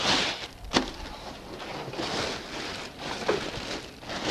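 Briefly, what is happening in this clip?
Plastic wrapping rustling and crinkling as it is handled on an engine.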